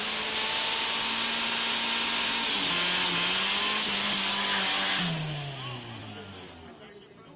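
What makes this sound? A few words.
car engine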